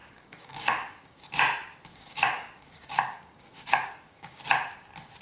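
Chef's knife dicing an onion on a wooden chopping board: about eight even chopping strokes, a little over one a second, each blade stroke cutting through the onion and meeting the board.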